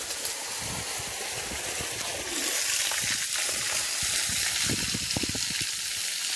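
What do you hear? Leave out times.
Water running steadily from a garden hose, with a few dull thumps.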